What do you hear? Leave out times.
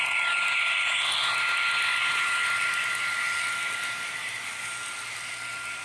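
HO scale model train rolling past close by.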